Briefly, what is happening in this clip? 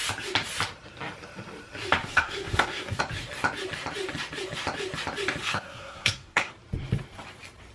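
Hand balloon pump being worked in quick strokes to inflate a latex balloon.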